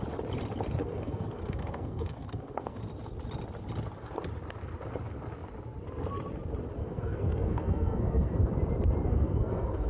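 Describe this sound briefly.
Golf cart driving along a gravel road.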